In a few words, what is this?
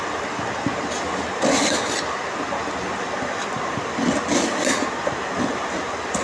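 knife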